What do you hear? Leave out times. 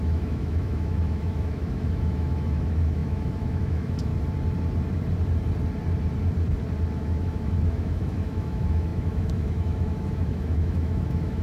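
Cabin noise of a jet airliner taxiing after landing: a steady low rumble from the idling engines and the rolling aircraft, with a faint steady hum over it.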